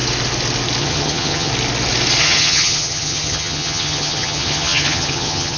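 Egg-washed, floured elk heart slices frying in hot grease in a skillet: a steady crackling sizzle that swells briefly about two seconds in.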